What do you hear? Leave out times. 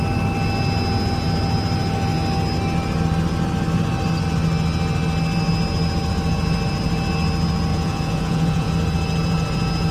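Robinson R66 helicopter in flight, heard from inside the cabin: a steady drone of the rotors under the high, even whine of its Rolls-Royce RR300 turbine engine.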